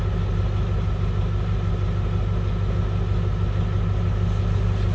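A 2004 International school bus's diesel engine idling steadily, heard from inside the bus: an even, unchanging low hum.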